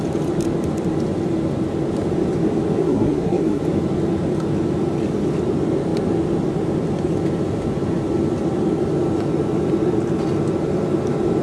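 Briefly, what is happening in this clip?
Steady jet engine and airflow noise heard from inside the cabin of a Boeing 737-500, even in level with a faint steady whine over the low drone.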